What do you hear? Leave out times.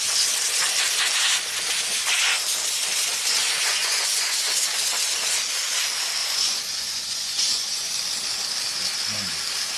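Vapor steam cleaner nozzle hissing steadily as it jets steam over a desktop fan's grille, the hiss wavering a little as the nozzle moves.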